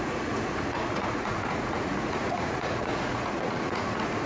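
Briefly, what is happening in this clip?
A hand-held can opener cuts around the rim of a sealed steel food can, making a quick, irregular run of sharp metal clicks and snaps.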